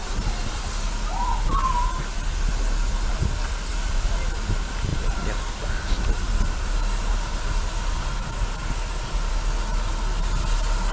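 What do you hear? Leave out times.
Steam locomotive running slowly in to the platform, with a steady hiss of steam.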